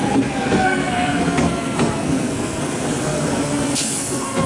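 JR 383 series electric train arriving slowly at a platform, braking: a whine of several tones falling steadily in pitch as it slows, with scattered clicks from the wheels. A short hiss comes about four seconds in.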